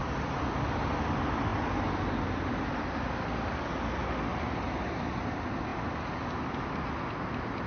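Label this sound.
traffic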